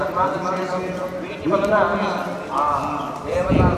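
People talking nearby, their voices coming and going in short phrases.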